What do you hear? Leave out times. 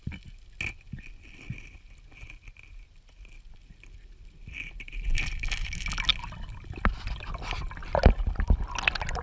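Water gurgling and sloshing in irregular bursts over a low rumble, with a few short clicks: typical of sound recorded underwater.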